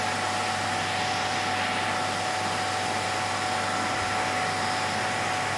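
Steady, even hiss of running equipment with a faint constant hum and a thin steady tone underneath.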